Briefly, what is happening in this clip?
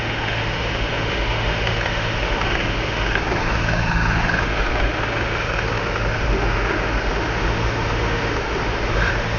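Helicopter hovering close overhead: a steady rotor and engine roar, with rotor downwash buffeting the microphone and sea spray.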